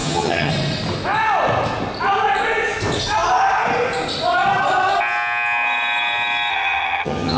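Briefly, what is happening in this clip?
Basketball game in a hardwood gym: the ball bouncing on the court and players' voices echoing in the hall.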